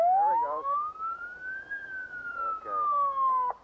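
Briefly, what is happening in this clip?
Police patrol car siren wailing in slow sweeps.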